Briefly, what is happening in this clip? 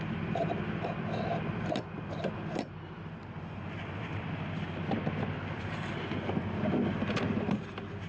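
A plastic motorcycle fairing being handled and turned over by hand: scattered knocks, clicks and scrapes of the shell and its fittings, with some rustling, over a steady low hum.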